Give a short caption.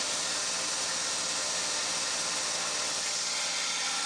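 2x42 belt grinder running steadily, its motor humming and belt hissing, as the tip of an O1 tool-steel blade is pressed against the belt and ground. The grinding sound comes and goes as the blade is lifted off to check the bevel and put back to the belt.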